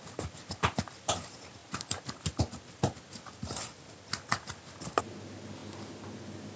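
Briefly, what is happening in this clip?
Cooked rice and seasoned chwinamul being mixed in a stainless steel bowl: a long run of quick, uneven clicks and scrapes against the metal, with soft sticky squishing of the rice.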